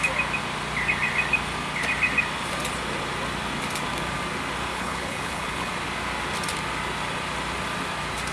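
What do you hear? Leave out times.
Steady mechanical rumble with a low hum.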